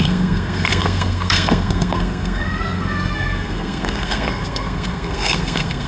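Paper instruction booklet being unfolded and handled: irregular soft rustles and crinkles with a few sharper paper snaps, over a steady low room hum.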